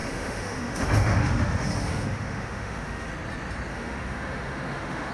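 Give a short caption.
Steady hiss of road traffic and rain.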